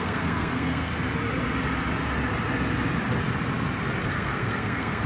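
Car engine running steadily at low revs, a low, even rumble.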